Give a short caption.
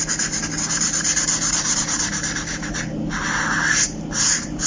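Broad tip of a marker pen scrubbing rapidly back and forth across paper, colouring in, with a few brief pauses between runs of strokes.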